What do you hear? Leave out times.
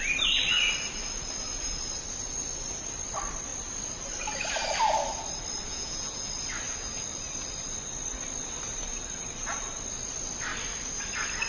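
Birds chirping, with a steady high-pitched whine under them.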